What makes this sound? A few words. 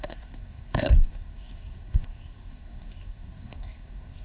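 bird feeder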